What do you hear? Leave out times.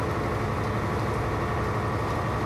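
Steady drone of a truck's engine and tyre noise, heard from inside the cab while cruising at highway speed.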